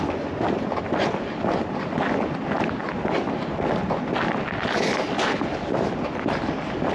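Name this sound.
footsteps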